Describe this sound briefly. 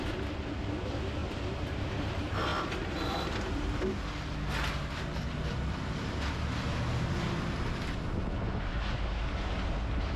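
A concrete mixer's engine running steadily, with a few sharp knocks and clanks scattered through it.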